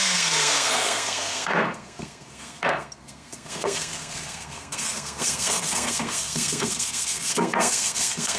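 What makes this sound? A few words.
sander, paper towel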